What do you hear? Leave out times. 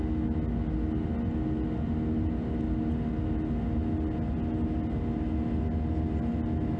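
Airbus A320 jet engines heard from inside the cabin, over the wing, during the climb after takeoff: a steady rumble and rushing roar with a few steady hums, one of them pulsing slowly.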